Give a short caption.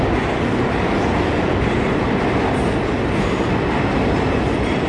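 New York City subway train pulling into an underground station.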